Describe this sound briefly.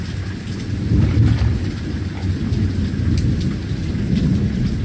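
Rain falling with a steady patter.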